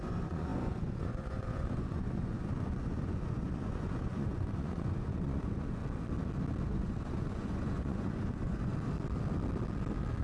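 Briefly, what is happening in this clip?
Triumph Daytona 675's three-cylinder engine at highway cruising speed, mostly buried under a steady rush of wind on the microphone.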